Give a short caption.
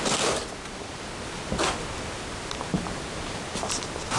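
Handling noise: scattered rustles and clicks over a steady hiss.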